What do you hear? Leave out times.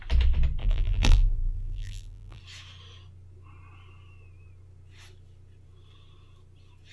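Computer keyboard typing.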